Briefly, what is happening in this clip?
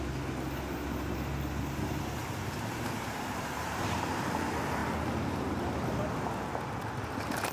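Road traffic noise from vehicles passing close.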